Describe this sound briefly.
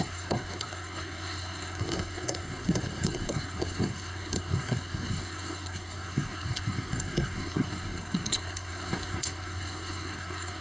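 Precision screwdriver working the tiny screws in a Sony Xperia Z1 smartphone's frame: irregular small sharp clicks and ticks of the bit against the screws and frame, some in quick clusters of several.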